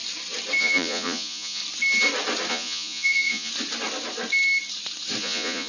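Sliced onions sizzling steadily in a hot skillet, while a kitchen appliance timer beeps four times in short high tones about every 1.3 seconds. The beeps are the loudest sound.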